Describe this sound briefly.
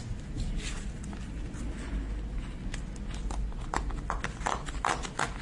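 Perforated edge strips being torn off a folded paper Google AdSense PIN mailer: a run of short, crisp ticks as the perforations give way one by one.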